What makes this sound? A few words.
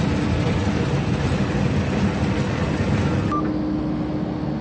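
construction machinery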